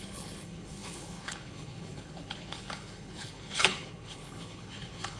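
A Nokia 6700 Classic being handled and set down into its cardboard box: small clicks and rustles, with one sharper knock about three and a half seconds in as it is placed. A steady low hum runs underneath.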